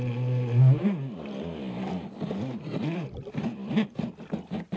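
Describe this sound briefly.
Small brushless electric motor of a twin-hull RC boat whining steadily at speed.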